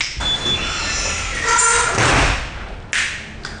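Taps, knocks and a clatter of an AeroPress and a glass jar being handled and set down on a tabletop, with brief ringing tones from the glass. The loudest clatter comes about halfway through.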